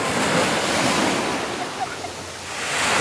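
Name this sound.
ocean waves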